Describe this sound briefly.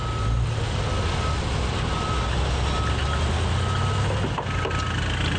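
Dump truck engines running as the tipper beds are raised and rock and dirt slide out, with scattered knocks of stones falling onto the pile. A reversing alarm beeps in several runs of evenly spaced beeps.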